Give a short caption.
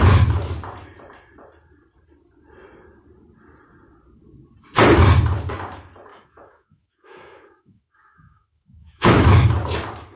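Bare-fist lead-hand jabs (kizami zuki) striking a padded wooden makiwara post.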